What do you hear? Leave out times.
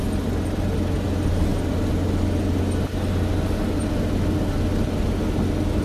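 A loaded truck's diesel engine running steadily under way, heard from inside the cab over road noise.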